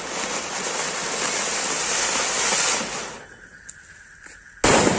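Two Ganga Jamuna ground fountain fireworks spraying sparks with a loud, steady hiss that builds and then dies away about three seconds in. A sudden loud burst comes near the end.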